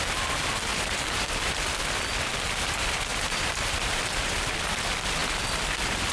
Rain on leaves early morning. Recorded with Zoom H6. Øivind Weingaarde.